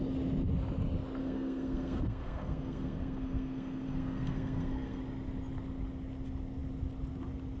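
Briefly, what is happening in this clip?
Wind buffeting the microphone of a camera mounted on a moving bicycle, easing off as the bike slows.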